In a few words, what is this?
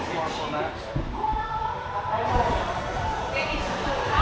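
throwing axe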